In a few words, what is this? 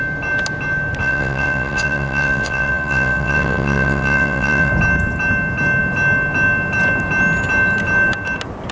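train horn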